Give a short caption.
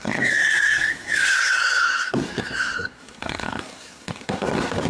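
Firework battery firing.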